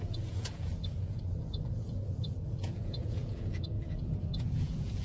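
Inside a moving car: steady low engine and road rumble, with the turn-signal indicator ticking about every 0.7 seconds and a few sharp knocks.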